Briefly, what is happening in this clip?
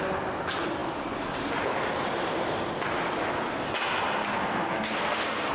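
Ice hockey rink during play: a steady crowd din in the arena, with several sharp knocks from the play on the ice.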